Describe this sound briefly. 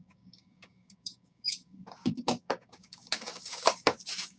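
Handling and opening trading-card boxes and their silver foil-wrapped packs.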